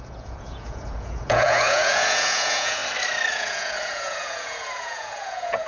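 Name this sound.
miter saw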